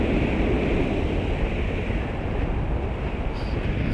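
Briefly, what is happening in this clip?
Loud, steady wind rushing over an action camera's microphone in flight under a tandem paraglider.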